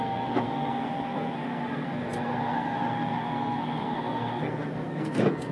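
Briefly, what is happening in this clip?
Interior running noise of a JR Kyushu 787 series electric train, heard inside its green private compartment.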